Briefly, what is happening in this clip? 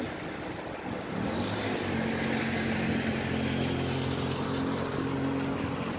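Engine of a moving vehicle running steadily, over road and wind noise.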